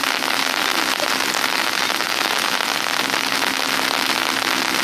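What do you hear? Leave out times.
Heavy rain pouring down steadily in a dense hiss.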